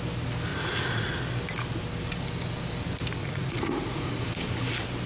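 Light metallic clicks of a short hook pick entering the keyway of a pin-tumbler Brooks padlock and touching the pins while a tension wrench holds the plug. The clicks are faint and come singly, about six of them in the latter two-thirds.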